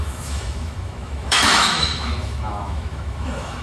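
One sharp metallic clank of a loaded barbell and its iron plates, about one and a half seconds in, ringing briefly as it dies away.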